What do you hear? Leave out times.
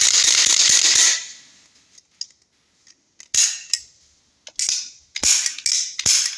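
Metal clicks, snaps and sliding rasps of a seven-shot .30 bore pistol's slide being racked and its hammer dry-fired, the rust-stiffened action now freshly oiled and moving freely.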